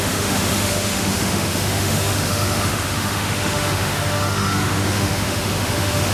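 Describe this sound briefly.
Steady low engine hum under an even rushing noise, unchanging throughout.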